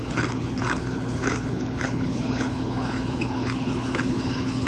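A person chewing crunchy food close by, soft crunches about twice a second, over a steady low hum.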